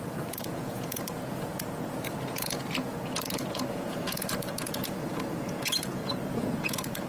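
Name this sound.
ratchet wrench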